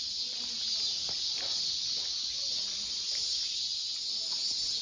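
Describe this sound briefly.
Cicada chorus buzzing steadily and high-pitched.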